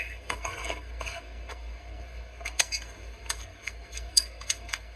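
Scattered light metallic clicks and ticks of a metal lightsaber hilt being handled, its chassis seated and its sections twisted together.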